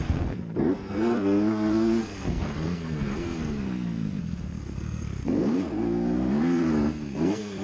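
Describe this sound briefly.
Motocross bike engine, heard from on the bike, revving up and falling back over and over as the rider accelerates, shifts and backs off through the track's turns and jumps.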